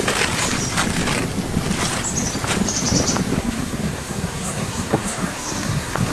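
Footsteps and plant rustling as someone walks along a garden path. Two short runs of faint, high bird chirps come partway through.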